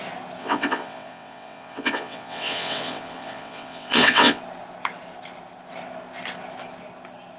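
Paper and washi tape being handled on a wooden tabletop: brief rustling and sliding of planner pages, a few light taps, and a loud double knock on the table about halfway through.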